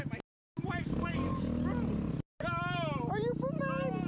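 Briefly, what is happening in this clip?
A motorcycle engine running at idle under loud shouting voices.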